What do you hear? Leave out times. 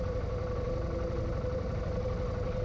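Motorcycle engine idling steadily at a constant pitch while the bike stands still.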